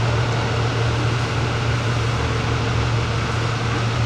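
Steady low machine hum, even and unbroken, with a faint higher steady tone over a background hiss.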